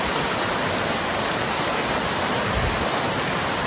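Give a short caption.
Water rushing and splashing over rocks in a small stony cascade, a steady, unbroken churning.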